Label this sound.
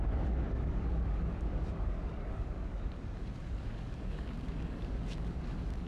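jet aircraft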